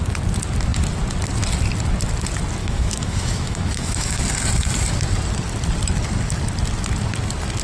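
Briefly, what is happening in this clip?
Wood campfire burning, with frequent sharp crackles and pops over a low steady rumble of the flames.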